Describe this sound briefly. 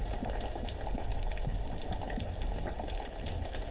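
Underwater reef ambience: constant fine crackling with scattered sharp clicks over a low rush of water.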